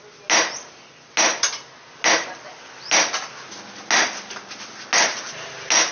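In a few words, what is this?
hammer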